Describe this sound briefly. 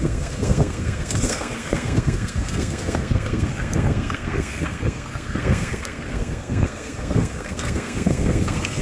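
Wind buffeting the microphone over the constant rattle and rumble of a mountain bike rolling fast down a rough dirt trail.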